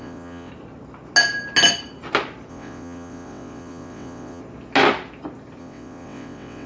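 A metal fork clinking twice against a glass mixing bowl, each clink ringing briefly, followed by a smaller knock and, about halfway through, a louder, duller knock of glass bowls on the stovetop.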